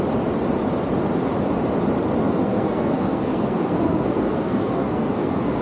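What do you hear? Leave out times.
Steady, unbroken rush of a mountain stream cascading over rocks.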